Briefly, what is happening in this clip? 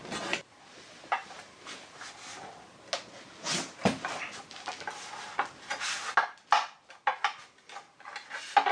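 Sheet-steel repair panel being bent in a bench vise and worked by hand.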